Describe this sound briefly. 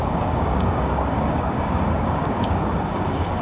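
Steady city street noise, a low rumble like distant traffic, with a few faint clicks scattered through.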